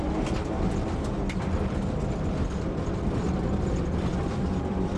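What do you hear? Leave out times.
Fiat Seicento Sporting Abarth rally car's four-cylinder engine running hard at high revs, its pitch rising and falling through gear changes and lifts.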